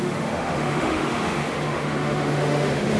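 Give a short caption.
A motor vehicle engine running close by.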